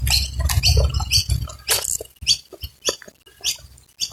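Small birds chirping in quick, short, high calls, several a second, faint. A low rumble underneath stops about one and a half seconds in.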